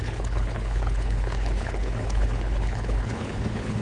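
Light rain falling, a steady watery hiss with faint scattered ticks, over a low rumble that drops away about three seconds in.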